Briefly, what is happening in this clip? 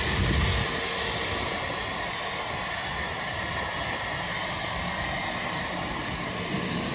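Bombardier Challenger 300 business jet's two Honeywell HTF7000 turbofans running at low power as it taxis, a steady jet whine over a rumble.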